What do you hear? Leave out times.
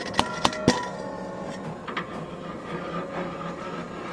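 Bakery kitchen work.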